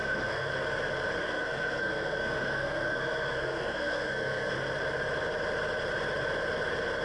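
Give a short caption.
Cessna 172's piston engine and propeller running steadily in cruise flight, heard inside the cabin as an even drone.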